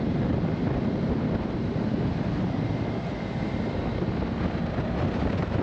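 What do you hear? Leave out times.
Riding audio from a BMW F700GS motorcycle: a steady rush of wind buffeting the microphone with the bike's parallel-twin engine running underneath at cruising speed.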